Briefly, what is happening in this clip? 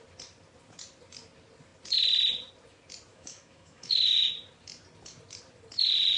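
Female prenjak calling over and over in rapid trilled bursts ('ngetir').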